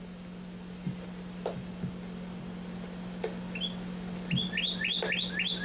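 A songbird chirping over a steady low hum. First come a few scattered calls, then about halfway through a run of quick, repeated downward-slurred chirps for a couple of seconds. The sound cuts out for an instant near the end.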